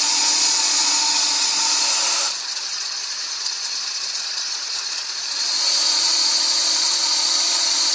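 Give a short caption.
A series of small metal clicks and taps as metal gun parts are handled.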